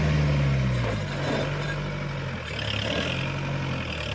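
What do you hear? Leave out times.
Kubota 4x4 tractor's diesel engine running and revving up and down as it drives.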